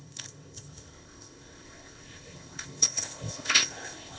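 Hands working on a laptop's internals: light clicks from connectors and cables being worked loose, then several sharp clicks and a short scrape in the last second or two as the mainboard is handled. A steady low hum runs underneath.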